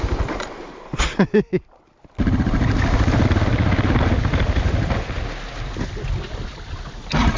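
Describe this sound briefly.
Suzuki DR650's single-cylinder engine running through a creek crossing.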